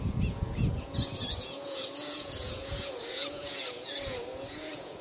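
Birds calling in short, repeated chirps over a faint wavering hum, with a few low handling bumps in the first second or so.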